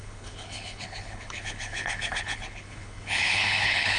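A man's quick, breathy panting, about five short pulses a second, gives way about three seconds in to a long hissing breath. A faint steady low hum runs underneath.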